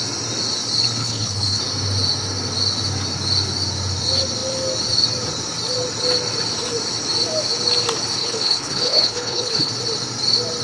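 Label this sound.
cricket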